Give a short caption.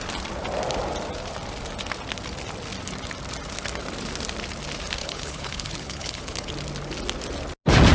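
A low rumble with scattered crackles.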